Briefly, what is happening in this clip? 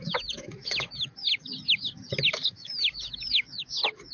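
Aseel chicks peeping continuously.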